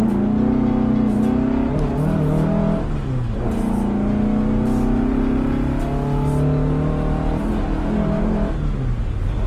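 Exhaust and engine of a VW Beetle fitted with a 2.7-litre Type 4 air-cooled flat-four, heard from inside the cabin under hard acceleration: the note climbs in pitch and drops sharply at each gear change, about four times.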